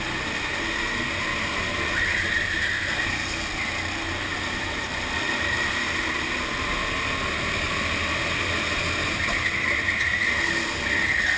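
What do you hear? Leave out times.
Go-kart engine heard from the driver's seat, its revs rising and falling several times as the kart accelerates and slows through the corners.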